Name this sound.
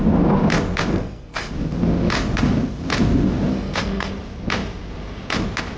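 knocks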